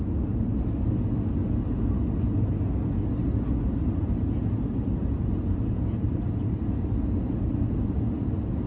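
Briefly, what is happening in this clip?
Steady low rumble of an Airbus A320's engines and rushing airflow heard from inside the cabin while the jet descends to land.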